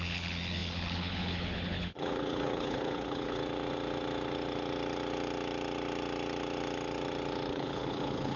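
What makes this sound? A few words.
vehicle engine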